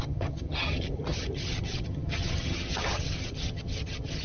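A cloth duster rubbing across a chalkboard in repeated swishing strokes, wiping off chalk writing.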